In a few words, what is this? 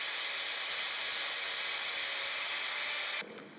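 angle grinder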